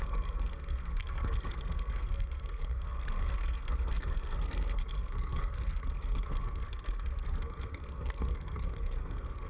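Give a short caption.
Dog scooter rolling fast over a rough dirt trail behind two huskies, heard through a camera on its handlebar: a loud, steady rumble of wheels and wind on the microphone, with a constant mid-pitched hum and scattered small rattles.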